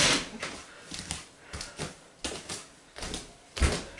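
Small hard toy cars being handled off-camera: scattered light clicks and knocks, with a louder knock near the end and a brief rush of noise at the very start.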